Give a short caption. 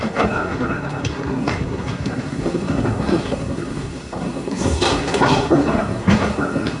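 Fowler steam roller's steam engine running with its flywheel turning, a fast rhythmic mechanical beat and clatter.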